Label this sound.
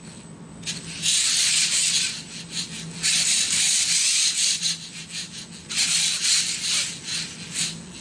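electric motor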